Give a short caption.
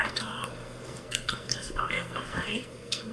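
A mouthful of bubble gum being chewed close to the microphone.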